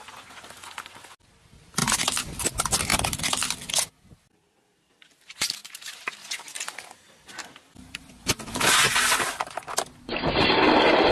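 A car tyre rolling over and crushing small rubber and plastic toys on asphalt, in several short clips: loud bursts of cracking and crunching separated by quieter gaps, the longest burst near the end.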